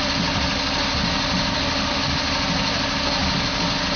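Fire engine's diesel engine running at a low idle as the truck creeps along, a steady low rumble.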